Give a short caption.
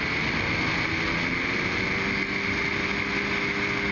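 The engine of a motorized hang-glider trike running in flight.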